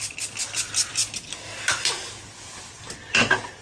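Eau de toilette spray atomizer puffing faintly onto the neck, followed by a sharp click about two seconds in and a louder knock near the end.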